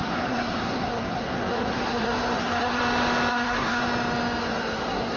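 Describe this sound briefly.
Electric motor and propeller of an AXN Clouds Fly Floater Jet RC foam plane, heard from a camera on board, over steady wind rush.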